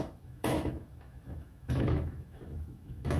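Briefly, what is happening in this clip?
Irregular metallic knocks and clicks as a hex driver turns in the Allen cap screws that fasten a one-shot lube pump to a sheet-steel mill-stand cabinet.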